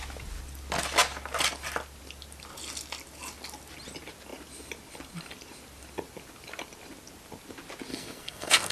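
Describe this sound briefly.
Close-miked eating of fried chicken fingers and fries: crunchy bites and chewing, in irregular crunches.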